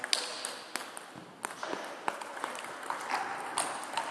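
Table tennis rally: the ping-pong ball clicking sharply off the paddles and the table, a little under two hits a second, ringing in a large hall.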